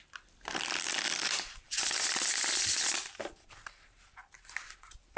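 A deck of tarot cards being shuffled by hand: two long rushes of cards sliding against each other, then a few lighter card clicks and a sharp knock near the end.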